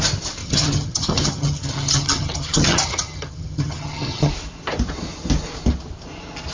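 A spaniel's claws clicking and tapping irregularly on a laminate floor as it trots along, mixed with a person's footsteps.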